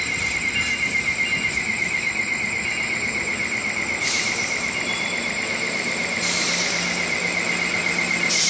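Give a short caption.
NJ Transit commuter train easing into the station, squealing steadily in a high, slightly wavering tone as it brakes, over the rumble of its wheels on the rails.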